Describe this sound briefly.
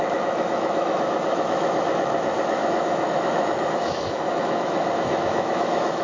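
Radio-controlled model fire trucks running: a steady, loud machine whine with a rattle, from their motors and pumps.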